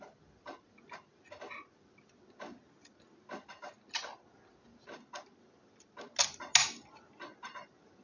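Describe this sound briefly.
Small plastic parts of a Plarail toy locomotive chassis clicking and tapping as they are handled and fitted back together: irregular separate clicks.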